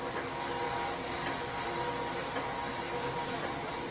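Steady whirring hum of gym exercise machines running, with a few faint held tones over an even noise.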